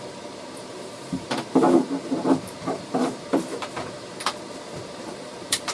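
Knocks, clunks and rustling from a person moving about and handling things inside a motorhome, bunched together in the first half, then two sharp clicks near the end.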